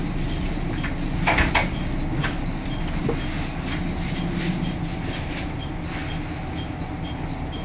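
Interior of a diesel railcar under way: a steady rumble of engine and wheels, with a few knocks around one and a half seconds in, a little quieter in the second half.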